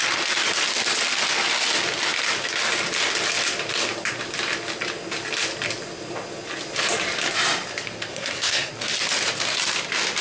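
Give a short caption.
Plastic instant-noodle wrapper crinkling and rustling in the hands in irregular bursts as the packet is opened and the dry noodle block is taken out.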